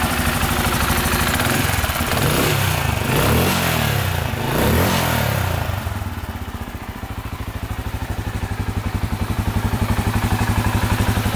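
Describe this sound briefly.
Benelli Imperiale 400's single-cylinder engine idling steadily.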